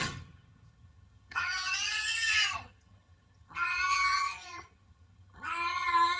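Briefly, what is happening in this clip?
A domestic cat meowing: four long, drawn-out meows, the last one the longest.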